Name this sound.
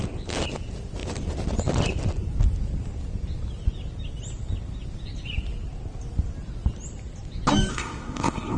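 air rifle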